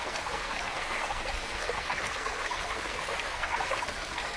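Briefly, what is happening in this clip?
Steady, unbroken sound of running water, like a flowing stream, with no change in level.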